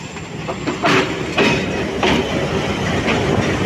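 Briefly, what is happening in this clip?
Diesel locomotive rolling slowly past close by under caution, its engine running and wheels clacking over rail joints.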